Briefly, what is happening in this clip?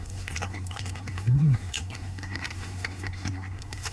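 Close-miked eating: chewing and crunching of chocolate cake and a nut-topped chocolate donut, with scattered wet mouth clicks and bites.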